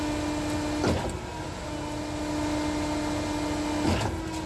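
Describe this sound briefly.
Truck-mounted concrete pump running.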